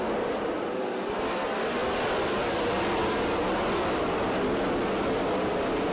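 410 winged sprint cars racing on a dirt oval: a steady, loud wall of engine noise from several cars at full throttle.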